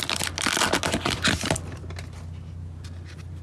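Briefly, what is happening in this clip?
Foil trading-card pack wrapper being torn open and crinkled by hand.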